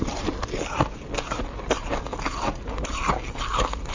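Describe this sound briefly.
Close-miked biting and chewing of chunks of freezer frost: a dense, continuous run of crunching and crackling with no real pauses.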